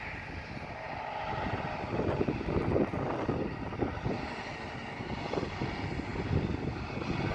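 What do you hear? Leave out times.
Tractor engine running steadily as it pulls a slurry tanker spreading slurry across a field, with louder rushes of noise every so often.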